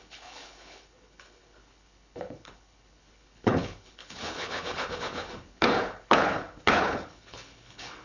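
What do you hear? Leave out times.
Wooden soap loaf mould being jiggled and knocked against a wooden worktop to settle thick soap batter into it.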